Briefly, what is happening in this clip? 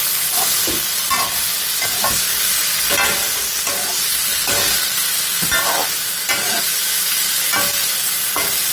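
Potato, carrot and bell pepper pieces sizzling steadily in hot oil in a metal wok, stirred with a perforated metal spatula that scrapes and knocks against the pan at irregular moments.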